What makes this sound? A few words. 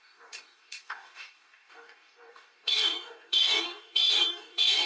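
vehicle horn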